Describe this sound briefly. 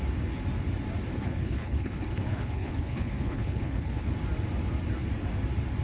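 Steady cabin noise inside a Boeing 787-8 airliner on approach: an even low rumble of engines and airflow, with a faint steady whine running through it.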